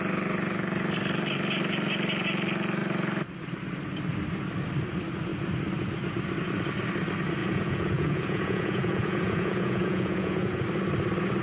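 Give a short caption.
Vintage motorcycles running as they ride past along a road, the engine note rising and falling.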